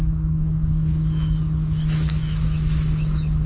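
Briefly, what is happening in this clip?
A steady low hum over a rumble.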